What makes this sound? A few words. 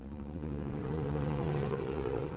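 truck engine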